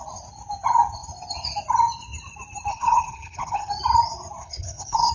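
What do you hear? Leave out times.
Birdsong.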